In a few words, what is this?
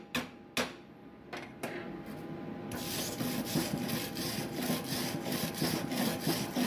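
chipping hammer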